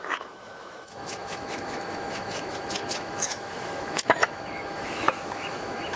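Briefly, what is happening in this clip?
Knife chopping on a wooden cutting board.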